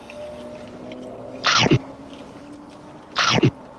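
Two short, loud mouth noises from a person eating, about a second and a half apart.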